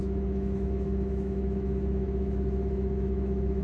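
Class 180 diesel multiple unit's underfloor diesel engine and transmission running, heard inside the passenger saloon as a steady drone with a held hum. Near the end the deep part of the drone drops away and one of the tones stops.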